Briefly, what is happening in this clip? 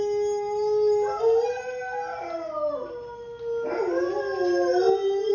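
Long drawn-out wolf-like howls in two runs with a short pause between, the pitch wavering up and down; in places two howling voices overlap.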